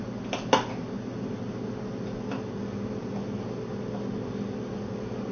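A steady low hum in the room, with a sharp double click just under half a second in and a faint tick or two later, as a screwdriver works a screw into a plastic elliptical pedal.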